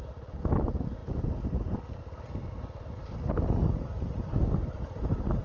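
Wind buffeting the microphone in an open field, a loud low rumble that rises and falls in gusts.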